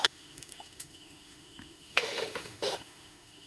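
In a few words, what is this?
ladle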